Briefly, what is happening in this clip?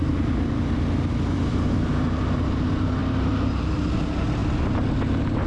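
Bajaj Pulsar 150's single-cylinder engine pulling steadily under way as the bike gathers speed to about 60 km/h, with heavy wind buffeting on the microphone.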